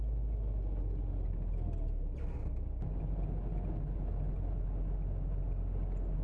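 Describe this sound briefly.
Willys CJ3B Jeep engine running steadily as the Jeep drives, heard from just above the hood, with a heavy low rumble throughout.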